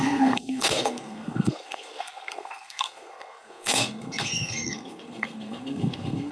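A nail gun fires, driving nails through wooden slats into a slab. There are two sharp shots, about half a second in and about three and a half seconds in.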